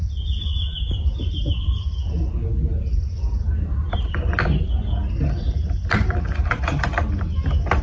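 Light metallic clicks and clinks of motorcycle clutch parts being handled and fitted: the pressure plate being set onto the clutch basket, with two sharper clicks near the middle followed by a run of lighter ticks.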